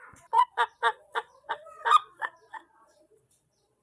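Newborn baby monkey calling for its mother: a rapid series of about nine short, loud calls over about two seconds, starting about half a second in.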